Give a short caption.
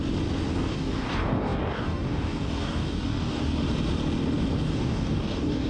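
A 450 dirt bike's single-cylinder four-stroke engine running under way, its revs rising and falling several times with the throttle.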